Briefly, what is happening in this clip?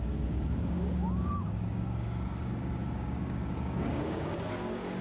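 Drag racing vehicle engines running loud, the revs climbing as they accelerate hard.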